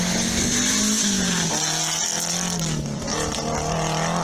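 Hatchback rally car's engine pulling hard as it passes and heads away. Its pitch rises, then drops at a gear change about one and a half seconds in, then holds fairly steady.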